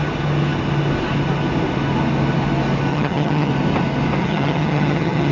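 Cabin noise inside a Boeing 737-800 with CFM56-7B engines: a steady engine drone and rush of air with a constant low hum.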